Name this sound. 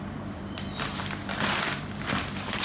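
fabric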